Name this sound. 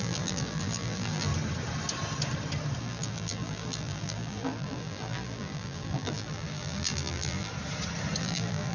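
hand tool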